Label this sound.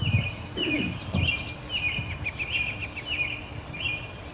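bird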